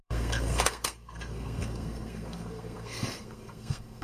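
A few light clicks and clinks about a second in, over a low steady hum, with a brief rustle a little after three seconds.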